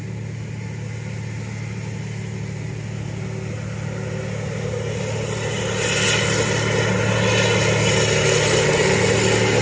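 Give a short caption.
A D19E diesel-electric locomotive hauling a passenger train.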